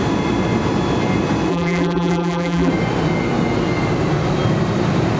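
Fire engine's diesel engine running steadily at close range while it supplies charged hose lines, with faint steady high-pitched whines over the engine noise.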